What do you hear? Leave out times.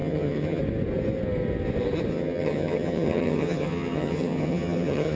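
Yamaha YZ125 single-cylinder two-stroke motocross engine heard close up from a camera mounted on the bike's front, revving hard and easing off again and again as the rider accelerates, shifts and brakes around the track.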